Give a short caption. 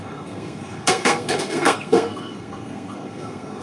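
Metal clattering in a large preheated aluminium pot.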